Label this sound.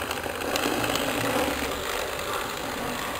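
model train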